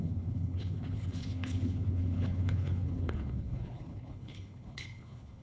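Paper pieces being handled and pressed down on a cutting mat: soft rustles and a few light clicks and taps. A steady low hum sounds under them and fades out about three seconds in.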